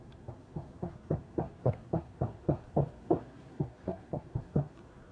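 A rapid, even series of about fifteen sharp knocks, three to four a second, lasting about four seconds, over a faint steady hum.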